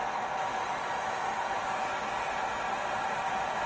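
Electric heat gun running steadily, a constant rush of blown air with a faint steady tone, heating a mass airflow sensor's temperature sensor.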